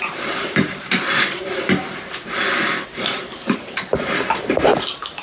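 Eating sounds from a taco salad: a fork clicking and tapping on the plate, with chewing and breathing between. Two sharper clicks near the end are the loudest.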